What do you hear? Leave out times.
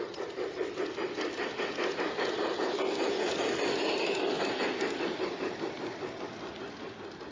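G-scale model freight cars rolling past on garden railroad track, the wheels clicking rapidly and evenly over the rail joints.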